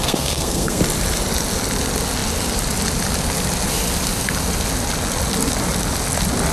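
Food frying quietly in a cast iron frying pan over a wood campfire, a steady sizzle with a couple of small crackles from the fire.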